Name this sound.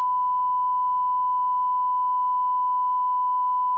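test tone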